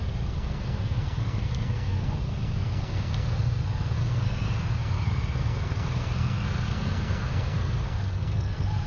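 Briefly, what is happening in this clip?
Engines of slow, jammed traffic running steadily: motor scooters and a bajaj auto-rickshaw close by, heard from a scooter creeping along in the jam. A low, even rumble with no sharp events.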